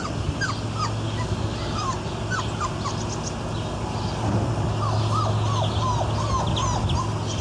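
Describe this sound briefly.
Irish Terrier puppies whimpering and squeaking: two runs of short, high calls that drop quickly in pitch, over a steady low hum.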